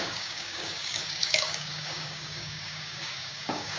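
Coconut milk being poured from a bowl into a steel pot of thick lentil-and-jaggery payasam: a soft liquid trickle and splash, loudest at the start and then fading. There are a couple of faint light knocks.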